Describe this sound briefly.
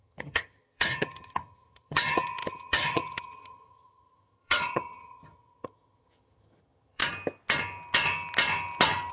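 Hammer blows driving a rag-wrapped wooden block against a 2016 Dodge Charger Hellcat's stock exhaust tip to loosen it on the pipe, each hit leaving the metal tip clanging and ringing. The blows come in bursts of several quick strikes with short pauses between.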